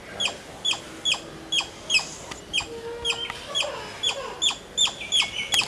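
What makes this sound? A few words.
squirrel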